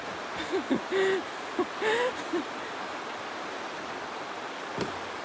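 Steady rush of flowing water, with a few short vocal sounds from a person in the first three seconds and two faint clicks, one about a second in and one near the end.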